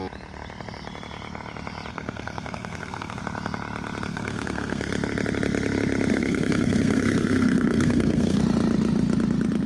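Engine of a radio-controlled aerobatic model airplane running as the plane passes low along the runway. It grows louder to a peak about six and a half to seven and a half seconds in, then eases slightly as the plane moves away.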